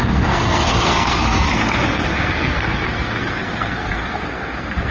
Sound effects > Vehicles
car sunny 13
car, engine, vehicle